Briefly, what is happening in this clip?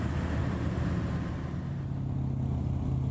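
Heavy diesel truck engines pulling uphill.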